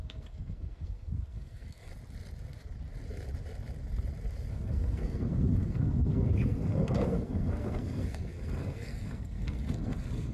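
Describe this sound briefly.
Wind buffeting the microphone.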